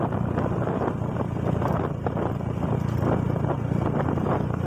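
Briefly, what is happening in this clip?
Motorcycle engine running steadily while riding at an even speed, with wind rushing over the microphone.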